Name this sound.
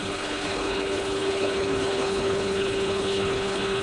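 CNC router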